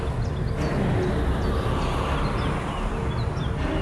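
Outdoor ambience of a steady low rumble of road traffic, with small birds chirping in short, high notes.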